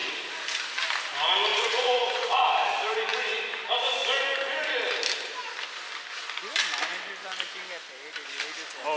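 Raised, fairly high-pitched voices calling out in an ice arena, loudest in the first half, with a few sharp knocks about six and a half seconds in.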